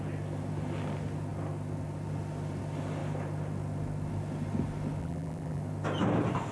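A steady low electrical hum with faint movement noise underneath, broken about six seconds in by a single sudden loud thump that dies away within half a second.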